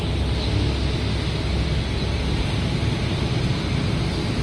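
Steady low rumble with a hiss over it, even throughout and without distinct events.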